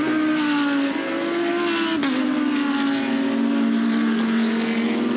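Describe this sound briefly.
GT race cars passing one after another at reduced pace in a queue behind the pace car. Several engine notes overlap, rising and falling in pitch.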